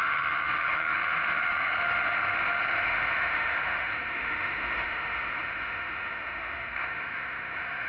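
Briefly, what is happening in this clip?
SYM XS125-K motorcycle's 125 cc single-cylinder engine running at cruising speed under a heavy rush of riding wind.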